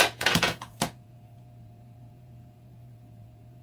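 A quick flurry of scraping taps, under a second long and starting just after the beginning, as long-nailed fingers work at a magnetic eyeshadow palette to pick up matte shadow for swatching; after that only a faint steady hum.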